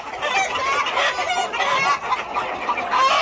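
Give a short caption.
A large flock of hens and roosters clucking and calling over one another without a break, with roosters crowing.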